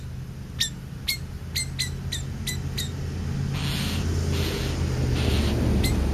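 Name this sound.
birds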